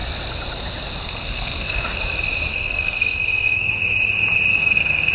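Night insects trilling steadily in a faint outdoor chorus. One high-pitched trill fades out around the middle, while a slightly lower one comes in about a second in and carries on.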